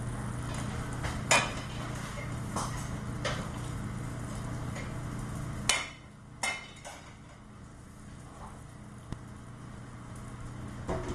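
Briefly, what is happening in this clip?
Steady hum and rush of a commercial kitchen's exhaust hood over a gas range.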